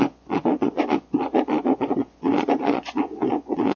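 Pen writing on paper: a run of many short strokes as letters are written out by hand. It cuts off suddenly just before the end.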